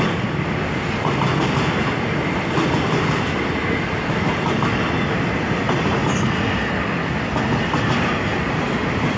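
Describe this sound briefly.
Freight train of covered hopper wagons rolling past close by: a steady rumble of wheels on rail.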